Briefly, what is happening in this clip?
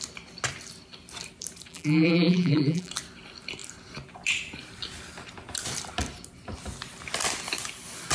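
Eating sounds.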